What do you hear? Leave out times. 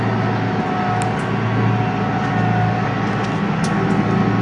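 Kubota M135 GX II tractor's diesel engine running steadily as it works across a waterlogged rice field, heard from inside the cab. Scattered short sharp clicks sound over it.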